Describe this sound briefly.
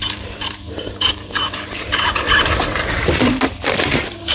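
Traxxas E-Revo brushless RC truck driving in spurts, its motor and drivetrain whirring and clattering, with irregular knocks as it bounces over deck boards and grass.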